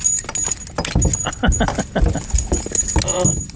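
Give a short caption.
Irregular clicks, knocks and light metallic jingling as a freshly landed schoolie striped bass is handled on a boat's carpeted deck and unhooked from a spinnerbait.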